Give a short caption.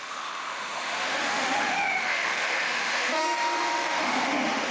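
WAP7 electric locomotive and its passenger coaches passing at about 130 km/h.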